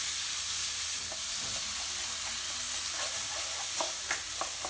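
Minced pork sizzling in oil in a hot stone-coated wok as it fries from pink to cooked, with a steady hiss. A wooden spatula stirs and spreads the meat, giving a few short scrapes and taps, more of them in the second half.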